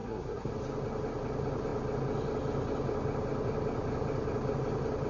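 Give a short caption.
City bus engine running, heard from inside the passenger cabin as a steady hum.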